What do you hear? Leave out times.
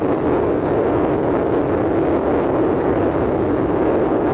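Steady rushing noise heard from inside a car, even and unchanging throughout.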